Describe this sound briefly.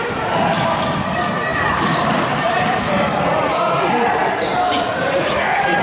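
Basketball game in a gym: a ball bouncing on the hardwood floor, sneakers squeaking, and players and spectators calling out in an echoing hall.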